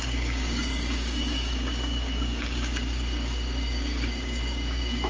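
Ramen noodles and broth being stirred in a metal pot with a silicone spatula: faint, soft, wet stirring with a few light taps against the pot, over a steady low hum.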